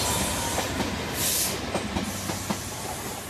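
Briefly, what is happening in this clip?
Royal Train passing at speed, its coaches top-and-tailed by Class 67 diesel locomotives.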